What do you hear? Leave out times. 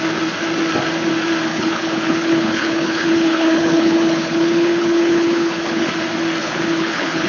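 High-powered countertop blender running steadily, churning a thick chocolate shake of milk, ice cream and ice while a tamper is pushed down through the lid to keep the mix moving.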